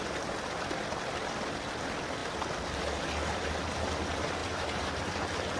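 Steady rush of flowing water, with a low engine hum coming and going underneath. It cuts off abruptly near the end.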